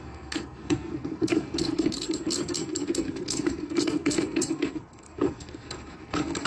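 Hand ratchet with a 5/16 socket clicking rapidly as hose-clamp and sensor-housing bolts are loosened, with metal parts rattling, one sharp knock about halfway through and a steady low hum underneath.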